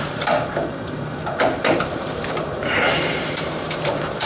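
A few scattered sharp clicks of a screwdriver tip seating in and turning the terminal screws of a three-phase surge protection device, as the screws are backed off half a turn.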